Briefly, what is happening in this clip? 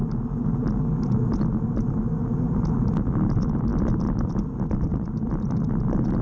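Road bike rolling over rough, cracked asphalt, heard through a bike-mounted camera: a steady low rumble from the tyres with constant small rattles and clicks.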